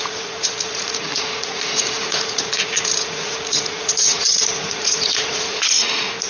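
Small clicks and light rattling as tiny crimps are worked out of a little plastic crimp holder by hand, with a sharper click about five and a half seconds in.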